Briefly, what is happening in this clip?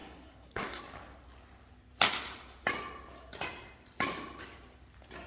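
Badminton racket strings hitting a shuttlecock again and again, each sharp hit echoing in a large hall.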